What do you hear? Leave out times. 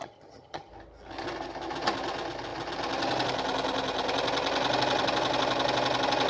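Victoria Nuzstitch ZZ-570 electric sewing machine stitching at a short stitch length. A few light clicks come first.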